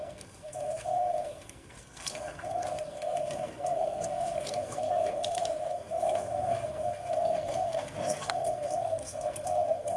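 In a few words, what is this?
spotted dove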